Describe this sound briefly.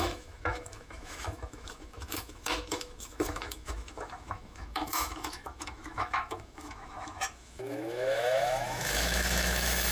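Hands handle a metal toy dragline crawler with rubber tracks, making irregular clicks, taps and rattles for most of the stretch.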